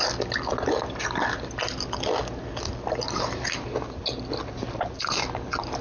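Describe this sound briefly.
Close-miked chewing and loud, irregular crunching as crispy deep-fried pork is bitten and eaten.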